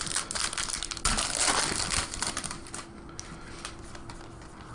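Baseball trading cards being flicked through by hand: a quick run of card snaps and slides, loudest about one and a half seconds in, thinning to a few scattered clicks.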